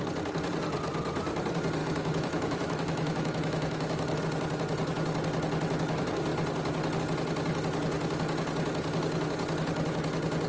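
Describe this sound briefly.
CNY computerized embroidery machine running at steady speed, its needle mechanism clattering in a rapid, even stitch rhythm over a steady motor hum. It is test-stitching a design after its rotary hook was sanded smooth and readjusted rather than replaced.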